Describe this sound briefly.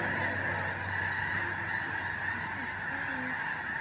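A huge flock of snow geese calling in flight, thousands of honking calls blending into one continuous din.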